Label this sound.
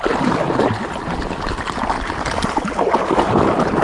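kayak paddling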